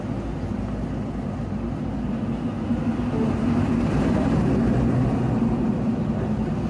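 Steady background noise of road traffic, a low rumble with hiss, rising a little around the middle.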